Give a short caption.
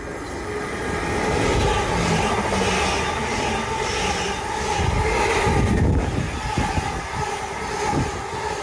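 Greater Anglia Class 745 Stadler FLIRT electric multiple unit passing the platform.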